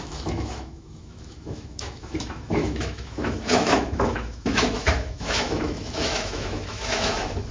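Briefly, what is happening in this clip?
Trowel scraping and knocking in a plastic basin of wet plaster, as it is scooped and worked.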